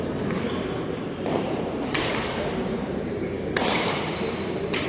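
Hard pelota ball struck by bare hand and slamming off the frontón wall during a rally: four sharp cracks with a short echo from the hall, over a low crowd murmur.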